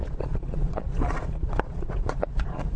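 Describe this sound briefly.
Close-miked eating of a soft chocolate cream dessert: a spoon scraping and digging into the cream, and wet mouth sounds of taking and chewing the bites, as many short irregular clicks and smacks. A steady low hum runs underneath throughout.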